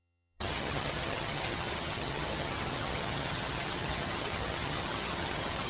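Steady, even rushing of wind outdoors, with no distinct events. It is broken near the start by a half-second dropout to silence at an edit.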